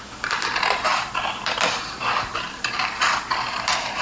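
Scissors cutting slowly around a paper circle: quiet, irregular snips of the blades with the light rustle of the paper between them.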